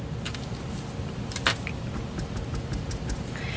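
Stamping supplies handled on a craft mat: a clear acrylic stamp block and an ink pad give a few faint clicks and taps, with one sharper click about one and a half seconds in.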